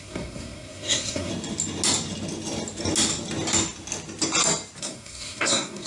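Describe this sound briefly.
Steel sash clamps clanking and knocking as they are handled and fitted around a glued wooden block: irregular metallic clicks and bangs of the steel bars and jaws against each other and against the wood.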